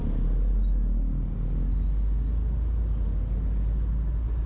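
Road traffic on a wide city avenue: buses, cars and motorcycles going by, with a steady deep rumble.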